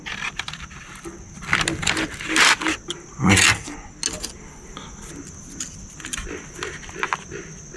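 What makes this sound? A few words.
aluminium foil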